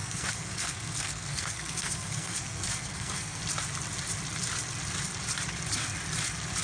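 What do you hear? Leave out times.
Lobster pieces sautéing in oil in a stainless steel pan with onion and spring onion: a steady sizzle with many small crackling pops throughout.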